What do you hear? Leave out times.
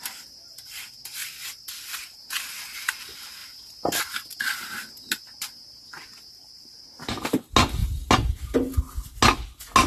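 Hammer striking a steel reinforcing bar laid on a wooden block, in sharp metallic blows.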